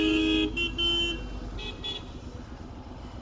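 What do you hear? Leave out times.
A two-tone vehicle horn honks over the low running of a motorcycle engine.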